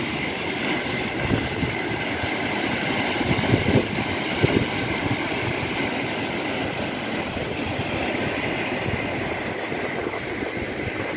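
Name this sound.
sea waves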